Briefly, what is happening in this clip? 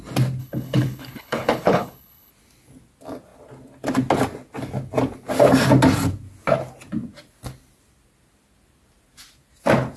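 Hard plastic air filter housing knocked and rattled by hand as its lid is lifted and the paper filter element is handled.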